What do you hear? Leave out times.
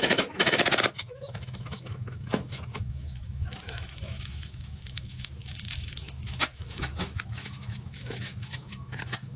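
Metal tools scraping and packing foundry moulding sand around a cleaver pattern.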